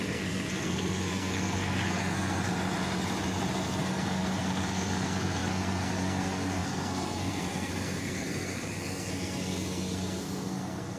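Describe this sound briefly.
Kubota combine harvester's diesel engine running steadily as it cuts ripe rice, a constant low drone.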